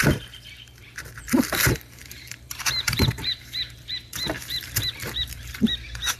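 Scattered knocks and clicks as the barbecued beef rib and its skewers are handled. From about two and a half seconds in, a bird repeats a short high chirp about three times a second.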